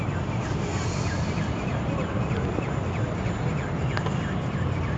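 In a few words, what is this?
outdoor ambience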